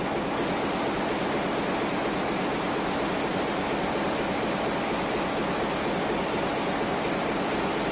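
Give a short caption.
Steady din of a ship's engine room at work: large diesel engines and electric pump motors running together in one dense, even noise.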